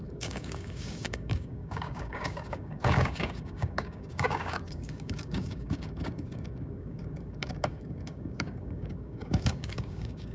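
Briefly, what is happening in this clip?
Fingers working at a thin clear plastic card sleeve that is sealed shut: scattered small crinkles, rubs and light taps of plastic.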